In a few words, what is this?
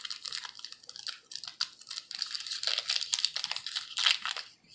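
trading cards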